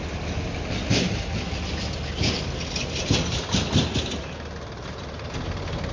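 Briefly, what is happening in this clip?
Diesel engines of a JCB backhoe loader and a farm tractor running with a steady low drone.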